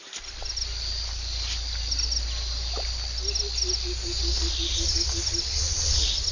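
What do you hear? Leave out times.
Layered collage of Ugandan safari field recordings.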